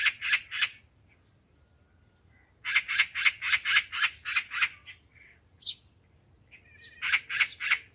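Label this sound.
magpie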